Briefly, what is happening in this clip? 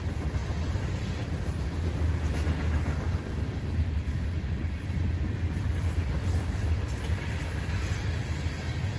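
Freight cars of a Florida East Coast Railway train rolling past: a steady, deep rumble of steel wheels on the rails.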